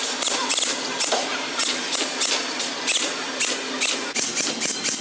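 Toy rifles firing at a shooting gallery: a run of short, sharp shots, about two to three a second and unevenly spaced.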